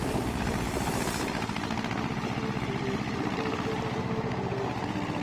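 Diesel engine of a small Ursus tractor running steadily as the tractor drifts on ice.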